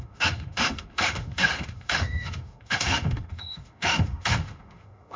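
Cordless drill driving a long screw through a bench vice's base into a wooden bench, labouring in repeated short bursts about three times a second as the screw grips hard in the wood.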